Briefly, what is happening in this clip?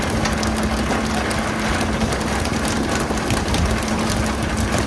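Fishing boat's engine running with a steady hum under a constant hiss of rushing or spraying water.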